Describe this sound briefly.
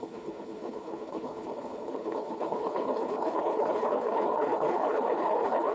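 Handmade glass spinning top winding down and wobbling, its edge chattering against a hard game board in a rapid rattle that grows louder.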